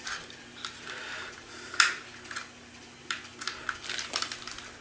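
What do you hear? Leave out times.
Plastic HO slot cars rubbed and clicked back and forth on the plastic track, with sharp knocks of cars and controller plugs being handled, over a faint steady hum. The cars get no power, which is put down to corrosion on the track.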